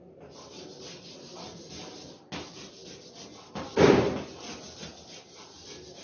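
Chalk tapping and scraping on a blackboard as words are written, a string of short clicks. About three and a half seconds in, a brief louder sound stands out.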